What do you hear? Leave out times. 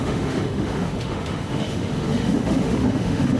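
Diesel-hauled passenger train running along the line, heard from an open carriage window.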